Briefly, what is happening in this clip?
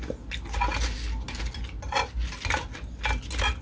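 A person chewing and biting battered fried king prawns: faint, irregular crisp crunches and mouth sounds.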